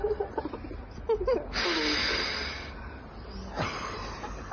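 A young woman's nervous gasps and breathy laughter, with one long breathy gasp about two seconds in, as she braces to be gunged.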